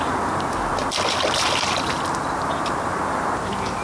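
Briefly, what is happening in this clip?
Lake water lapping and sloshing against a rocky shoreline.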